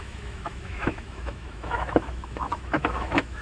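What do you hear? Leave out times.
Hard plastic dashboard panels and air ducts being handled and pressed into place.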